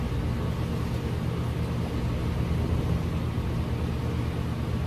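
Steady low machine hum, even throughout, with no clicks or knocks standing out.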